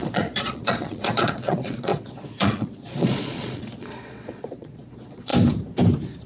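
Wrench ratcheting on the steering column bolt under the dashboard as it is tightened to torque: light metallic clicks and rattles, then a few louder sharp clicks about half a second apart near the end.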